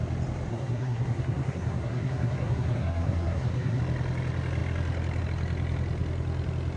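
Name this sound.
boat engine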